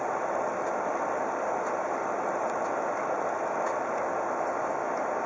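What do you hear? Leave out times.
Steady indoor background noise: an even hiss with a few faint, scattered high ticks.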